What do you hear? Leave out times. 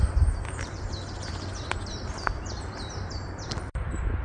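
Several songbirds singing, a run of short repeated high chirps and trills, over a steady low rumble.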